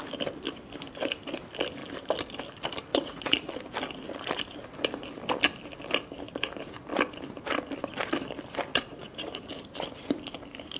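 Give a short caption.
Close-miked chewing of a mouthful of butter chicken in gravy: a steady run of soft, wet clicks and smacks from the mouth.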